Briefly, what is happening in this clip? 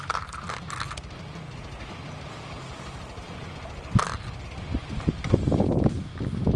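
Plastic clicks and rattles from a hand rummaging through an open clear plastic tackle box of small lead jig heads.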